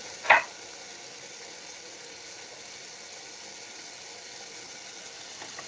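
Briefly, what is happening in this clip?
Diced tomato and capsicum frying in oil in a pan, a steady sizzle.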